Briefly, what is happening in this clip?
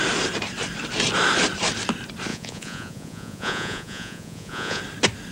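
A man breathing hard in a string of heavy, gasping breaths while climbing.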